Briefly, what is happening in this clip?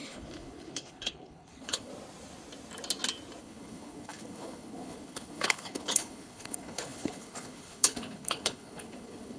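Scattered metal clicks and clanks from handling a small hand tool and the steel frame of a homemade bandsaw mill.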